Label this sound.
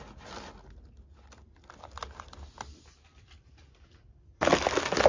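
snack bag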